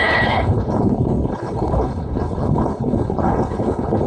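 A lamb bleating once, a single held call at the very start, then steady wind rumble on the microphone.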